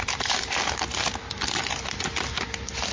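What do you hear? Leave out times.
Foil wrapper of a Magic: The Gathering collector booster pack crinkling and tearing as it is peeled open by hand.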